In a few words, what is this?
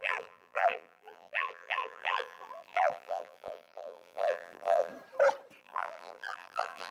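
dog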